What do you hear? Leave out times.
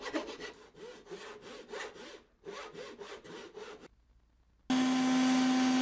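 Inverted belt sander running steadily while hardwood is pressed onto its belt, in two stretches.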